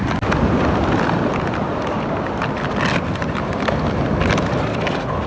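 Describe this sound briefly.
Steady wind and surf noise, with scattered crackles and clicks from a plastic bottle being chewed and tugged between two dogs' teeth.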